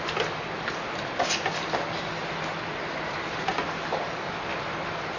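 A spoon stirring chunks of raw meat in a black cooking pot: irregular soft clicks and scrapes of the spoon against the pot, over a steady low hum.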